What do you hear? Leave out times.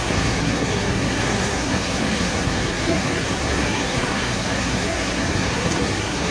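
Steady running noise of a commuter train at speed, heard from inside a passenger coach: the wheels rolling on the rails and the car body rumbling, with a few faint clicks.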